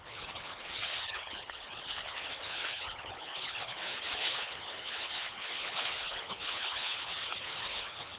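Tall field grass swishing and rustling against legs and body moving through it. It comes as a hiss that swells and fades in waves about every second and a half.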